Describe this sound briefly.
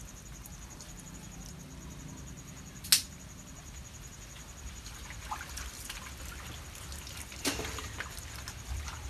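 Water dripping and trickling off a wet, soapy puppy held up over a bucket of water. A few sharp clicking drips stand out.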